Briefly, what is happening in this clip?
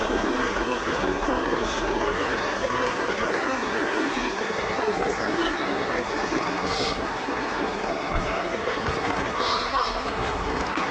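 Shallow river flowing steadily over stones, an even rush of water.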